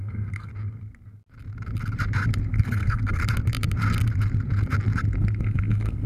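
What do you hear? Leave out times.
A mountain bike being ridden on gravel and dirt trail: tyres crunching over loose stones and the bike rattling, over a steady wind rumble on the microphone.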